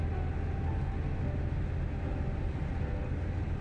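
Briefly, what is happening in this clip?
A car travelling at highway speed: a steady, deep rumble of tyres and engine with no change.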